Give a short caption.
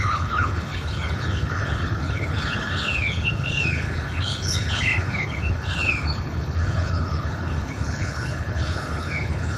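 Several birds chirping and calling.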